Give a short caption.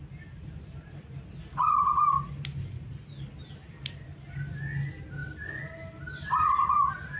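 Zebra dove cooing.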